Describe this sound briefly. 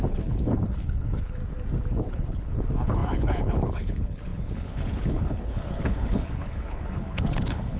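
Wind buffeting the microphone in a steady low rumble, over choppy sea water washing around a small open boat.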